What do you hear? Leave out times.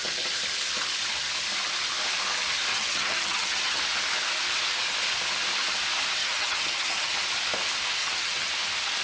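Boiled chicken pieces deep-frying in hot oil in a wok.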